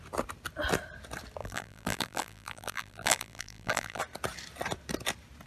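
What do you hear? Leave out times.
A thin metal pick scraping and prying caked grease and grime from around a motorbike's front sprocket: irregular small scratches and clicks.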